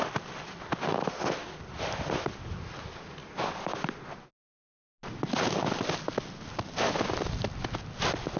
Sound effects > Human sounds and actions
The snowy season has arrived; Recording of footsteps in crunchy snow (slight wind) Recorded with the Sennheiser MKE600 on a Zoom H4n Pro
zoom, foley